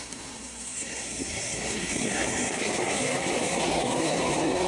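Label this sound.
chemical fire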